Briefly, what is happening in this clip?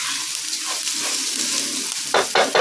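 Raw rice frying in oil in an aluminium pot, a steady sizzle with a spoon stirring and scraping, and a few sharp knocks of metal on the pot.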